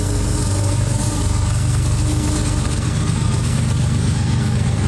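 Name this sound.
freight train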